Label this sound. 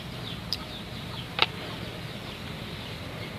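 bird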